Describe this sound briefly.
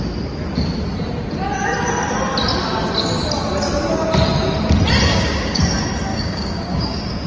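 Sounds of a basketball game in an echoing gymnasium: the ball bouncing on the hardwood court amid the general noise of play.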